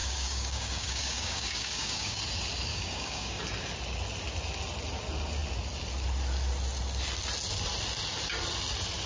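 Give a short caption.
Raw chicken wings sizzling on the hot, oiled steel top of a Blackstone griddle.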